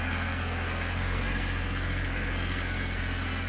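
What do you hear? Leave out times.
Compact tractor engine running steadily, its low note stepping up and down several times as the tractor works with its pallet forks, lifting a log.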